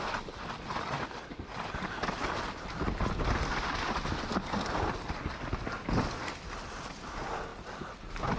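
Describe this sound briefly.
Mountain bike descending a rough dirt trail: tyres rolling and skidding over dirt, stones and roots, with the chain and frame rattling and knocking over every bump.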